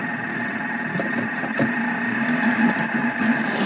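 Thermomix food processor motor running at low speed with a steady whine and hum, mixing a thick tuna and mayonnaise paste, with a few light knocks of the spatula against the steel bowl. Near the end it gets louder and brighter.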